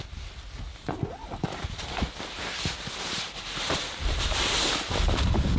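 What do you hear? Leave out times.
Camping gear being handled: a foam sleeping pad pressed down and a sleeping bag pulled out of its nylon stuff sack, giving irregular rustling and soft knocks.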